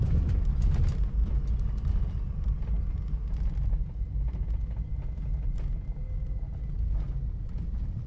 Denali bus, Alaska
ride on the last bus in Denali national park for 2008 season